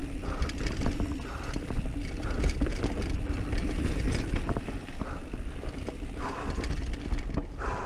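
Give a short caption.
Diamondback Mission 1 mountain bike descending a dirt trail at speed: steady wind rush on the camera's microphone, tyres running over dirt, and the chain and frame rattling over bumps.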